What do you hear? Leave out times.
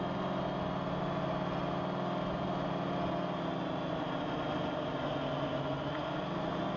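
Quadcopter drone's electric motors and propellers droning steadily, picked up by the camera it carries.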